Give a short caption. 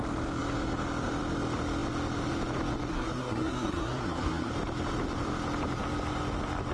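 A vehicle engine running while driving along, with road noise.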